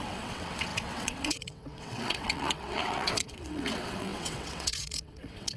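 Metal handcuffs clicking and clinking in short, scattered taps as they are worked at a stretcher's metal rail.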